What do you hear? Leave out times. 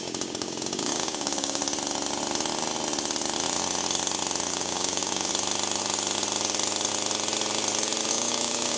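New Newwest 788 58cc two-stroke chainsaw starting on the pull and running.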